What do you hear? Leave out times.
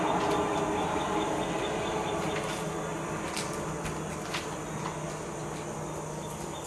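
Outdoor ambience: the low rumble of a distant vehicle slowly fading away, with two quick runs of evenly spaced high chirps.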